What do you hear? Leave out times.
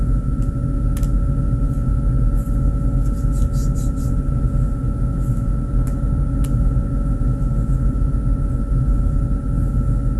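Steady room hum: a low drone with two thin, even tones above it, and a few faint clicks.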